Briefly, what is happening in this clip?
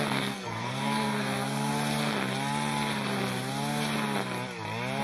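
Dolmar MS-4510 brush cutter's 45 cc two-stroke engine running at high revs while its three-blade knife cuts grass.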